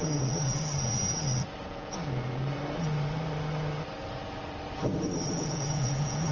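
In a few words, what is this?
air blow gun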